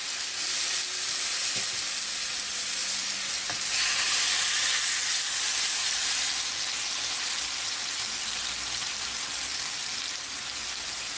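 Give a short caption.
Marinated chicken pieces sizzling as they fry in about two tablespoons of hot oil in a non-stick frying pan.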